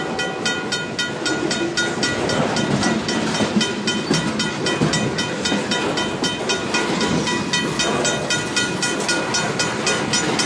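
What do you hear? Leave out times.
Freight cars of a Union Pacific train rolling past, wheels clacking over the rail joints, while the crossing's RACO mechanical bell rings in rapid, even strokes.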